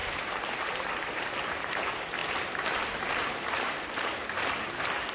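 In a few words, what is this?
applause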